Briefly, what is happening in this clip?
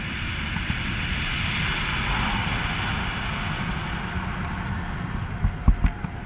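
Steady rush of airflow over the microphone as a powered paraglider glides with its engine off.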